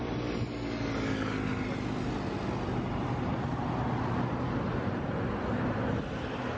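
Steady low rumble of outdoor street noise, with a faint steady hum running under it.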